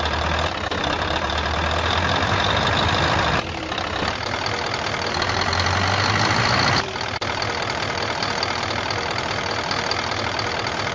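Heavy truck's diesel engine running steadily, with abrupt changes in level about three and a half and seven seconds in. It fades out near the end.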